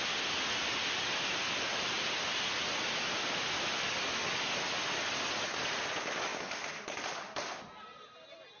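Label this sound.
firecracker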